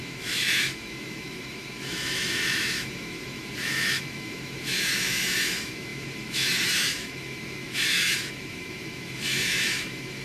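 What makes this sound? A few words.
buffing wheel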